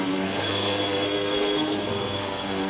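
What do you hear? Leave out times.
Upright vacuum cleaner running steadily on carpet: a constant motor drone with a high, steady whine over it.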